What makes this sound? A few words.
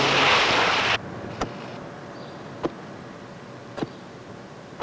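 earth, pole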